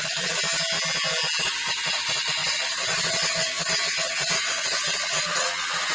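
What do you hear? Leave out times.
Handheld angle grinder grinding steel frame tubing.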